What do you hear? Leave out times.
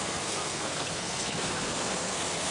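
Steady hiss of rain falling, with a few sharper drop ticks now and then.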